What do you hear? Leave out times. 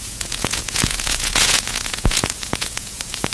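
Blank stretch of cassette tape played on a Technics RS-TR373 deck: steady tape hiss over a low hum.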